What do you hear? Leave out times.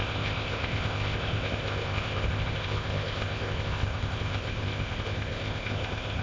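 Engine of a Singer Monarch (OTA Monarch) garden tractor idling steadily, heard close up, with a faint steady high whine over the low running note.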